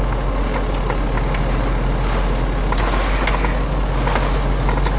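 BMW X5 4.6is V8 engine running at low revs as the car reverses slowly, heard from inside the cabin: a steady low hum with a few faint ticks.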